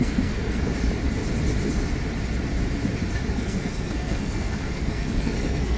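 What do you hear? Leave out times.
Train running along the line, heard from on board: a steady rumble with repeated short clacks of the wheels over the rail joints.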